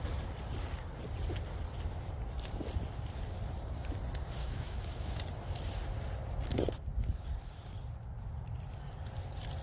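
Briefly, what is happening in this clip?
Footsteps and rustling through long, rough grass, with scattered crackles of brushed stems over a steady low rumble.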